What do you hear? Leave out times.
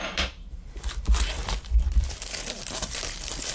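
Clear plastic wrap being slit, torn and crinkled off a small cardboard box, in a run of rustling with a few sharp knocks of the box against a wooden desk.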